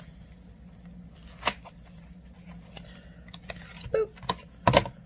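Makeup palette packaging being handled and opened by hand: a sharp click about one and a half seconds in, then a run of clicks, crinkles and rustles near the end, the loudest just before it finishes.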